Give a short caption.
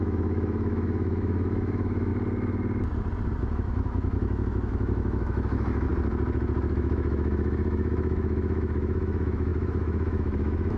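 Motorcycle engine running while riding, heard from on the bike, its note shifting in steps several times.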